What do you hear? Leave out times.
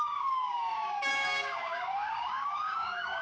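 Several fire engine sirens sounding at once as a column of fire trucks drives past.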